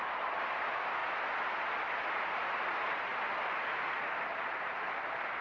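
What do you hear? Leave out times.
Tennis rally on a grass court.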